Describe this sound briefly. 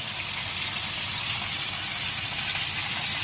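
Fish sizzling as it fries in oil in a pan, over a steady low hum, with a couple of brief knocks from the utensils in the pan.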